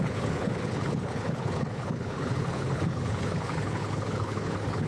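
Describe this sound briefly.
Engines of several vintage tractors, among them a Lanz Bulldog, running steadily as the tractors drive past one after another.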